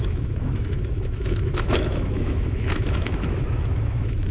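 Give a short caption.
Mountain bike rolling fast over a dry dirt and stony trail, heard from a camera mounted on the bike. There is a loud steady rumble of tyres and wind on the microphone, with scattered sharp knocks and rattles as the wheels hit stones.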